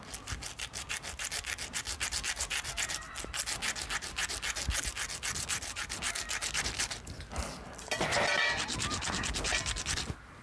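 A lotus seed rubbed back and forth on sandpaper in quick scraping strokes, several a second, wearing through its hard seed coat so the seed will sprout. The scraping is loudest about eight seconds in, pauses briefly, then starts again near the end.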